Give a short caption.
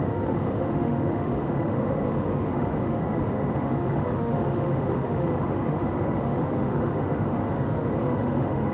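Steady cabin noise inside an Airbus A320 in flight: the rush of air and the drone of the jet engines, with a thin, steady whine over it.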